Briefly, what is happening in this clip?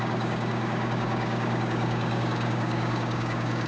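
Detroit Diesel 8V92T two-stroke turbocharged V8 diesel of an airport crash truck idling steadily.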